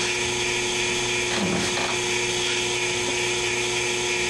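A switch clicks at the very start. After it comes a steady low mains hum from a just-powered-up Admiral 16R11 vintage vacuum-tube television on a Variac while its tubes warm up.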